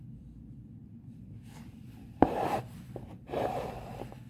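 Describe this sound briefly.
Embroidery thread drawn through fabric stretched in a hoop: three short rasping rubs.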